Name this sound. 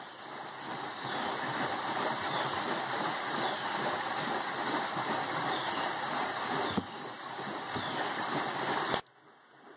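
stream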